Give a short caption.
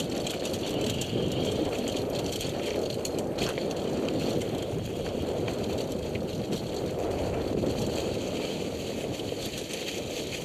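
Mountain bike riding downhill over a rocky trail covered in dry fallen leaves: tyres crunching over leaves and rock, with rattling and clicking from the bike.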